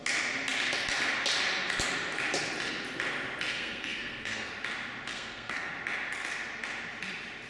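Scattered applause from a small audience: separate hand claps that start suddenly shortly after the start and slowly fade out.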